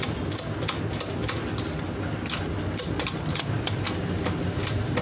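Irregular metallic clicks and ticks from a Karizma R motorcycle gearbox being turned and shifted by hand in the open crankcase, over a steady low hum.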